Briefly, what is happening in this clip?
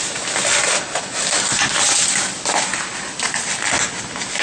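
Scattered plastic clicks, taps and rustling from BCW Snap-it comic display panels and their small plastic snaps being handled and pressed together on a tabletop, a few clicks louder than the rest.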